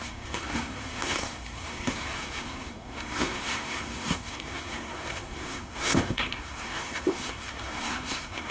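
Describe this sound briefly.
Rustling and scuffing of nylon as a sleeping bag in a waterproof bag is forced into the tight bottom compartment of a rucksack.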